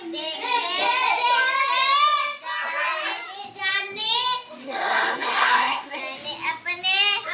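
A young girl singing unaccompanied, a rhyme in phrases with short breaks about three and six seconds in.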